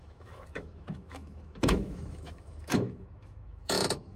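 Steel door of a junked car being worked open: two loud clunks about a second apart, then a longer, harsher bang near the end.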